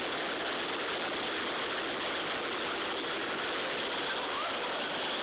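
Hot-air balloon propane burner firing, a loud, steady rushing blast heard close up.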